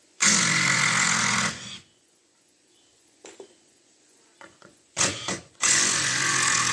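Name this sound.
power drill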